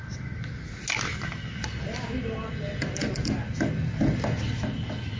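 Small clicks and light taps of a gas geyser's push-button assembly and its metal bracket being handled and fitted back into place, with one sharper click about a second in and a run of small ticks later on.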